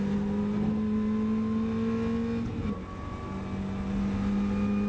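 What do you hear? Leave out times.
A Caterham Supersports race car's four-cylinder engine under hard acceleration, heard from the open cockpit.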